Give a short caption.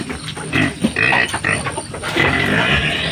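Small black piglets grunting in short bouts as they root in loose soil.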